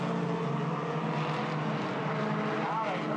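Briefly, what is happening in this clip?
Several four-cylinder short-track race cars running laps on an asphalt oval. The pitch of their engines rises and falls in repeated waves as the cars accelerate and pass through the turns.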